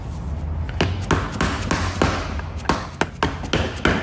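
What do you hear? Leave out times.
Mallet tapping a socket used as a seal driver, pressing a new camshaft oil seal into the aluminium cylinder head.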